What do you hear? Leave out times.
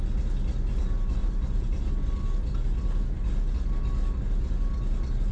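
Heavy truck engine idling steadily.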